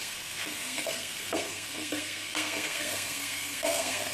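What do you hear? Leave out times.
Diced bottle gourd sizzling in hot oil in an aluminium pan while a steel spoon stirs it, with several sharp clinks of the spoon against the pan.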